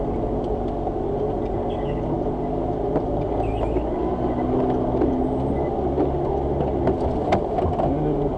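Suzuki Jimny 4x4 engine running steadily at low speed while crawling along a dirt track, heard from inside the cab, with a few faint knocks.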